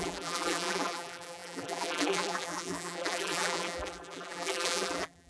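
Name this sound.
waves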